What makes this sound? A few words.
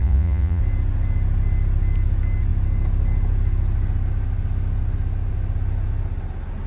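car engine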